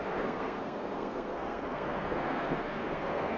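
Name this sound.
ocean waves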